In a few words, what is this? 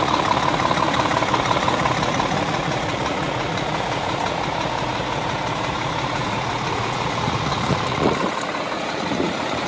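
truck engine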